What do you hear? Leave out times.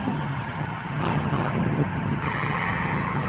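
Cars driving past on a busy street, engines running under load.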